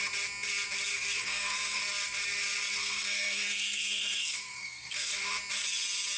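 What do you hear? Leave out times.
Handheld corded mini electric drill running with a steady whine as it bores small holes through a wooden spatula.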